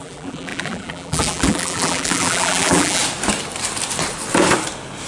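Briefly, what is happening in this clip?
Cardboard box and packing scraping and rustling as a boxed Panasonic PABX telephone system unit is lifted out, with sharp knocks from handling its plastic casing.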